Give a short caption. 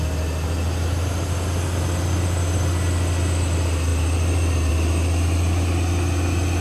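CAT D6R XL crawler bulldozer's diesel engine running under load as the blade pushes a pile of soil, with a strong low drone.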